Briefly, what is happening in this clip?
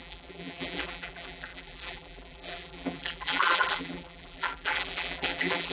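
Small hard objects clinking and clattering as they are handled.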